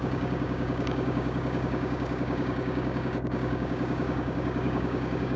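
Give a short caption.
A boat's engine running steadily under way, an even low drone with a fine regular pulse.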